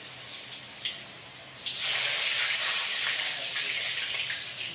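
White tofu dropped into hot oil in a wok, sizzling: a sudden loud hiss about two seconds in that carries on to the end.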